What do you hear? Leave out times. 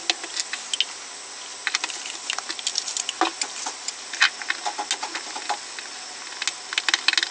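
Thin wooden stick clicking and scraping against a small porcelain dish while stirring lacquer, a scatter of irregular light clicks.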